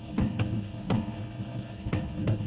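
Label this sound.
fireworks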